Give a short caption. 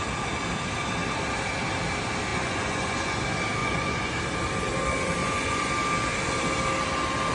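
SOCO MC-350FA 14-inch automatic cold saw running: a steady mechanical whine over even machine noise.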